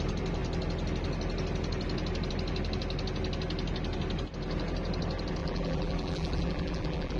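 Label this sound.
boat engine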